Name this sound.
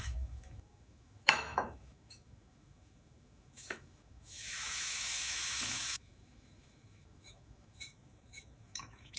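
sizzling oil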